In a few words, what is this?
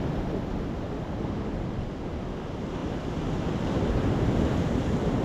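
ocean waves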